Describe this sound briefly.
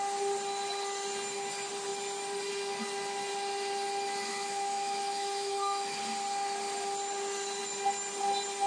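Water-cooled spindle of a stone CNC router running at a steady pitch as its bit cuts a groove into a stone slab, a constant whine over the hiss and grind of cutting.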